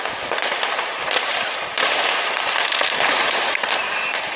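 New Year's fireworks: rockets and firecrackers going off in irregular sharp bangs and cracks, a loud one about every second among many fainter ones, over a steady background hiss.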